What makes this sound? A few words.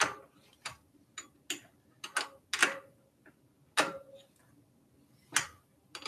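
bike parts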